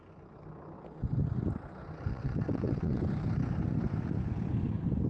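Wind buffeting a clip-on microphone: an irregular low rumble that rises sharply about a second in and keeps going.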